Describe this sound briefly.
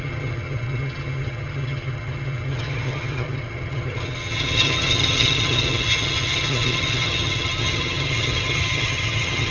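Drill press motor running with a steady hum.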